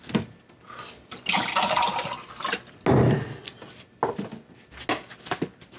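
Water running from a kitchen tap into a cup for about a second and a half, then a single sharp knock and a few light clicks as the cup is handled.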